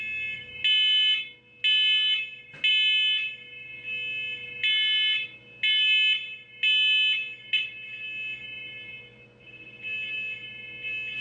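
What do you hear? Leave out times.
Smoke alarm going off, set off by the welding smoke.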